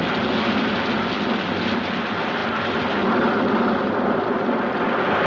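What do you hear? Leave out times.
Heavy rain falling steadily as a storm sound on an old film's soundtrack.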